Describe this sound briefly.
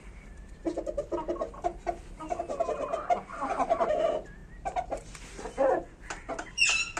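Kashmiri desi chickens clucking in runs of short, quick clucks.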